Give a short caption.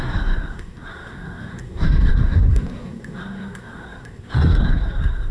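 Heavy, slow breathing.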